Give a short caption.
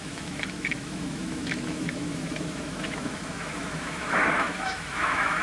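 A motor vehicle engine droning steadily.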